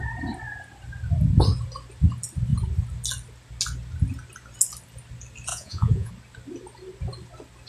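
A person eating braised pork hock by hand: wet, sticky chewing and lip smacks with irregular sharp clicks.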